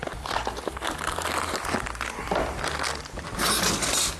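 A thin plastic bag crinkling as it is handled: a run of irregular crackles, loudest a little before the end.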